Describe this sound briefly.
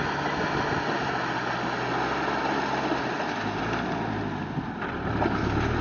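Kubota farm tractor's diesel engine running steadily under load as it pulls a disc plough through wet mud.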